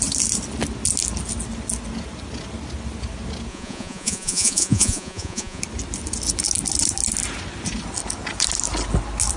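A kitten playing with a small toy ball on a fabric sofa: quick bursts of high rattling and scratchy clicking come in several separate clusters as it bats and pounces on the ball.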